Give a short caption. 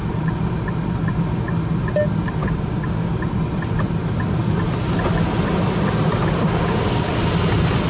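Touch-free car wash heard from inside the car's cabin between cycles.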